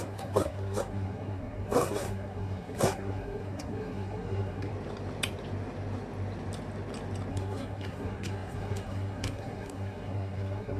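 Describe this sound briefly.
A person eating noodles and dumplings with chopsticks: chewing and mouth smacks.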